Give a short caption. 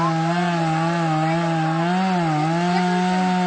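A two-stroke chainsaw running at full throttle, cutting wood, its pitch dipping again and again as the chain loads up in the cut.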